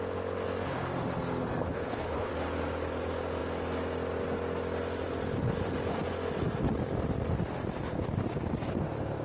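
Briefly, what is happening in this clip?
Go-kart's Predator 212 single-cylinder engine running under way, a steady engine note whose pitch steps up and down several times as the throttle changes, over a steady rush of wind and road noise.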